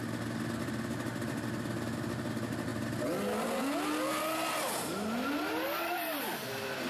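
Snowmobile engine idling steadily, then revved up and back down twice before settling to idle again near the end.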